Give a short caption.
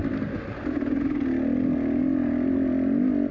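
A motor vehicle engine running hard at high revs.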